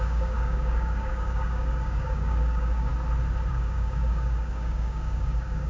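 Steady low machinery hum of distillery plant, a deep rumble with a few faint steady tones above it, easing off slightly near the end.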